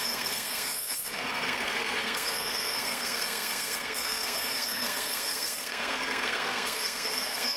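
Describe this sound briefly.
Scissor blade ground against a foot-pedalled grinding wheel.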